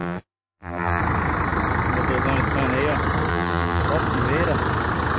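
Rear-mounted diesel engine of an intercity coach idling steadily and loudly close to its engine grille, after the sound cuts out briefly near the start.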